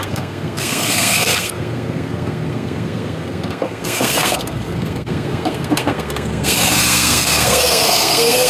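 Hitachi cordless drill running in three bursts against the aluminum toolbox frame: a short one about a second in, a brief one around four seconds, and a longer one of over two seconds near the end, its pitch wavering under load.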